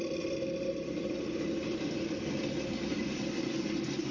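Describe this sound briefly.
An engine running steadily: a loud, even drone with a constant hum of several tones.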